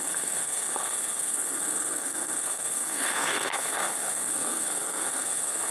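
Crickets singing in a steady, high-pitched drone, with a single sharp click about three and a half seconds in.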